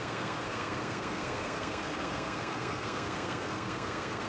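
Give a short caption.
A hall full of SD8100 water jet looms weaving at about 700 rpm: a loud, steady, dense machine noise with no let-up, the rapid beat of the many looms merging together.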